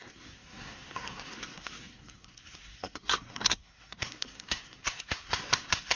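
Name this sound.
footsteps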